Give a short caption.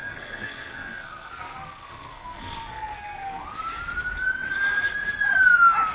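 Police car siren on a slow wail.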